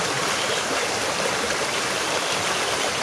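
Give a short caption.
A shallow, rocky river rushing steadily over stones in small rapids.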